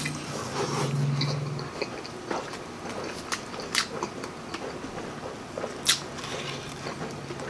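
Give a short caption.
Close-up eating sounds: a person chewing and biting into a breaded fish fillet and barbecued pork, with wet mouth clicks and crunches of the breading.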